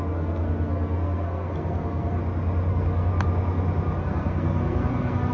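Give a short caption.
Diesel locomotive engine drone as a train approaches, growing steadily louder.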